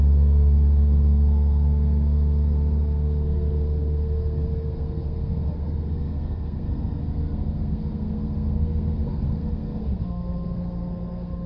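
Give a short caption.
Class 172 Turbostar diesel multiple unit heard from inside the train, its underfloor diesel engine running steadily under way.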